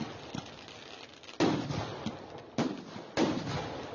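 Aerial fireworks shells bursting: three loud bangs, about one and a half seconds in, near three seconds, and just after, each trailing off in an echoing rumble, with lighter crackling pops between.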